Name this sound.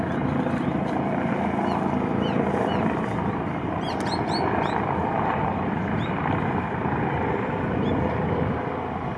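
helicopter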